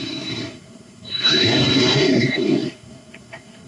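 Cordless drill driving a screw into a sword handle, running until under a second in; after a short gap it runs again with a whine that rises and then holds, stopping about three seconds in. A couple of light clicks follow.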